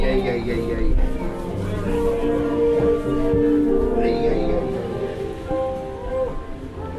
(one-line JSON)
{"title": "The Terrace, Lydham, Bishops Castle, UK - Friday market", "date": "2019-12-20 11:38:00", "description": "Friday town market just before Christmas, 2019. Carolers in the corner, and general hub-bub of people buying produce, etc.", "latitude": "52.51", "longitude": "-2.98", "altitude": "182", "timezone": "Europe/London"}